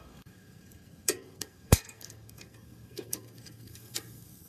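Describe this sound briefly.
Irregular sharp metallic clicks and clinks of a steel screwdriver and snap ring pliers prying a snap ring out of its groove on a lower ball joint.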